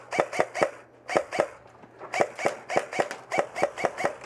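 Airsoft rifle firing quick semi-automatic shots, about four to five a second, each a short sharp snap, with a pause of under a second about halfway through.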